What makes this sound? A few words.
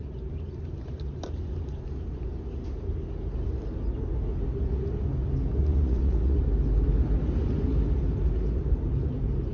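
rooster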